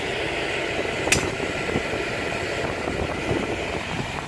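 Steady low rushing rumble of wind and ship's machinery on the open upper deck of a cruise ship under way, with one sharp click about a second in.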